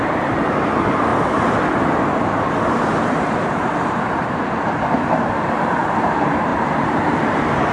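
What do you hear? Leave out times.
Boeing 747-8's four GEnx jet engines heard from a distance as the airliner touches down and rolls out, a steady rushing noise that swells and eases slowly.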